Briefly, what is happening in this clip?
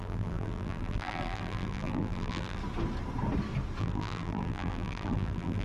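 1917 Fowler BB steam ploughing engine running.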